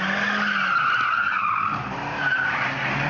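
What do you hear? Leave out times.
Car engines revving up and down over and over while tyres squeal and skid on asphalt as old cars are driven hard around the lot.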